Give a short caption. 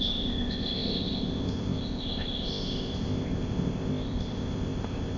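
Small songbirds singing a few short, high-pitched phrases over a steady low background rumble of outdoor noise.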